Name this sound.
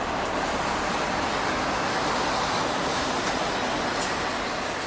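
street traffic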